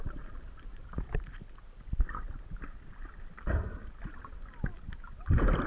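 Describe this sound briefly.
Water sloshing and splashing close around a camera at the water's surface, with a low rumble and irregular heavy bumps.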